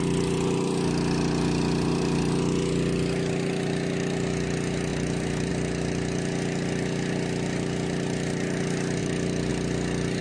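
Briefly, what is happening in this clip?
Small engine-driven water pump running steadily at a constant speed, feeding a hose and PVC jetting pipe that washes a hole in the mud bottom for a dock piling.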